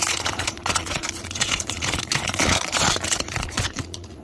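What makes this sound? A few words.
card pack wrapper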